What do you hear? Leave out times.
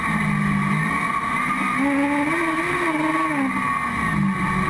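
Autocross car's engine heard from inside the cockpit at race pace, its pitch climbing and dropping again and again as the driver accelerates and lifts through the corners of a dirt track. A steady hiss runs underneath.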